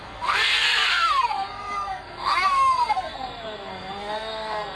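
Domestic cats yowling at each other in a standoff: two loud, wavering yowls that bend up and down in pitch, about half a second and two and a half seconds in, followed by a lower, wavering drawn-out call.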